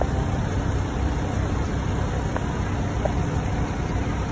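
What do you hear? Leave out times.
Steady low rumble of vehicle engines and street traffic, unbroken for the whole stretch, with a faint steady hum.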